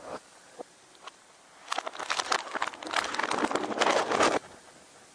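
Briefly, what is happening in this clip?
A car tyre crushing small objects such as a bag of water beads and a boxed candle set on concrete: crackling, crunching noise in three bursts with short pauses between them.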